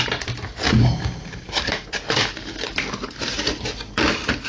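Clear plastic blister packaging crackling and clicking as an LED video light is pried out of it, with a few heavier knocks, the loudest about a second in.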